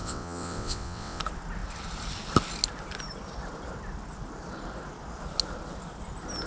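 Fixed-spool fishing reel and rod being handled as line is wound in: scattered sharp clicks, the loudest a knock about two and a half seconds in, over a low steady background.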